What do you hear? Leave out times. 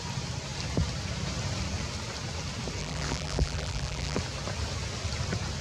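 Steady rain falling on forest foliage over a low steady rumble, with scattered sharp clicks of single drops striking close by.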